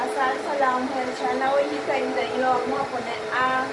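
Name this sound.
blender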